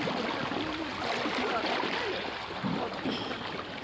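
Calm sea water lapping and gurgling against the rocky shore close to the microphone, with a brief sharper sound about halfway.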